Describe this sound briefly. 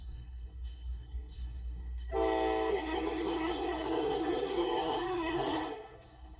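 Norfolk Southern freight locomotive's multi-chime air horn blowing two long blasts, a short one.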